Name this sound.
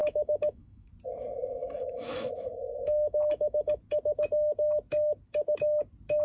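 Morse code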